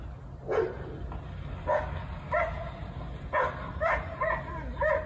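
A dog barking, about eight short barks at uneven intervals.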